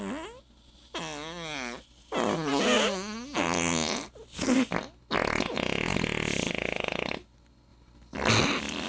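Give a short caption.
A string of fart sounds, one after another, each wavering and bending in pitch.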